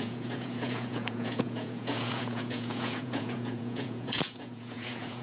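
Homemade high-voltage corona motor running: a steady electrical buzz with faint irregular crackling. One loud sharp snap comes about four seconds in.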